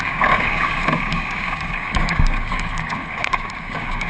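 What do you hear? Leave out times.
Water rushing and splashing against a kayak's hull as it is paddled through choppy sea.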